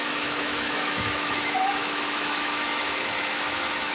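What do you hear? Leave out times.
Robot vacuum cleaners running: a steady whirring hum with a low, even tone, broken by a few short knocks.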